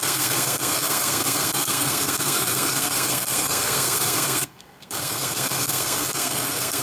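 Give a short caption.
Ambient rain-and-crackling-firewood sound track: a steady hiss of rain with scattered sharp crackles and pops.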